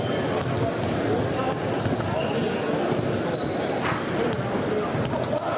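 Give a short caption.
Basketballs bouncing on a hardwood gym floor amid a steady hubbub of many indistinct voices, echoing in a large gym.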